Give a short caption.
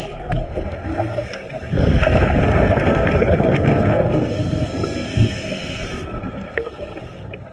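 Scuba diver's exhaled breath bubbling out of the regulator underwater.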